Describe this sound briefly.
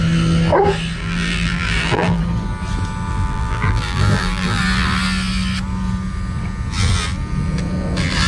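Handheld rotary nail grinder running in on-and-off stretches as it files a dog's nails.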